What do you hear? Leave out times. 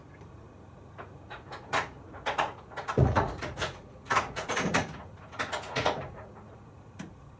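Zanussi ZWC1300 compact washing machine on its final rinse.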